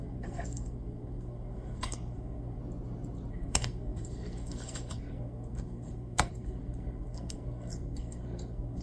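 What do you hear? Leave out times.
Chef's knife slicing raw chicken breast into strips on a wooden cutting board: faint scattered knocks of the blade meeting the board, with soft scraping as the knife draws through the meat. A low steady hum runs underneath.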